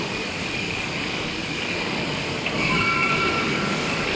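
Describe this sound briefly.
Steady machine running noise in a machine-tool workshop.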